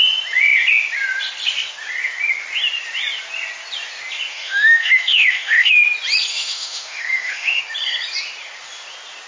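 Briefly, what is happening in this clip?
Small birds chirping, with many quick, short calls overlapping in bursts and brief lulls between them.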